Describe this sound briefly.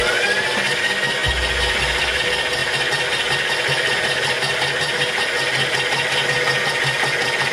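Electric stand mixer running steadily with its dough hook turning through flour and oil in a stainless steel bowl.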